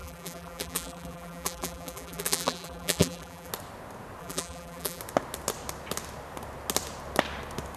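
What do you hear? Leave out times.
Wood campfire crackling in a fire pit: irregular sharp pops and snaps over a soft steady hiss.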